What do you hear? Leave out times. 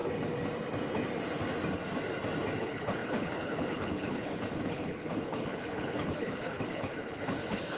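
JR West 221 series electric train passing close by, its wheels clattering over the rail joints.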